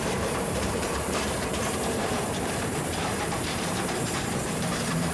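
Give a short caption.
Heritage-style electric streetcar running on its rails: a steady rumble and hiss of wheels on track.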